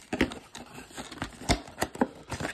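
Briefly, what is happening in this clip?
Cardboard trading-card blaster box being handled and torn open by hand: a string of irregular cardboard rips, scrapes and knocks.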